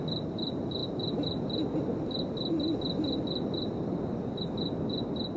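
A cricket chirping at night: a steady run of short, high chirps, about four or five a second, pausing briefly twice, over a low steady rumble.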